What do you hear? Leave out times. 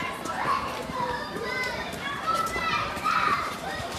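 Children playing, their high voices calling out and chattering at a distance.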